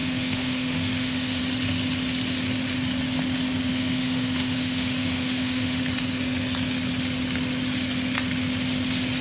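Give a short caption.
Pieces of wild boar meat sizzling as they are stir-fried in a wok, with a few light clicks of wooden chopsticks against the pan, over a steady low hum.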